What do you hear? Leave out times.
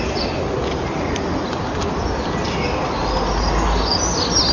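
Many birds chirping in short high calls over a steady outdoor hiss.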